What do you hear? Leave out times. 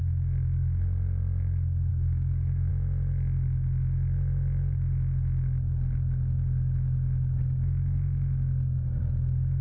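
Motor vehicle running with a steady low drone.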